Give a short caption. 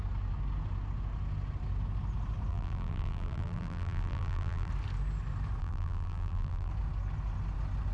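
Classic two-door Range Rover's V8 engine running as the car drives past, a steady low rumble with no change in revs.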